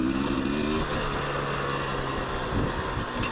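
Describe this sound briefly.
A 2021 Husqvarna TE250i two-stroke dirt bike engine is heard under way, its revs rising and falling with the throttle, while knocks and clatter from the bike over rough ground come through.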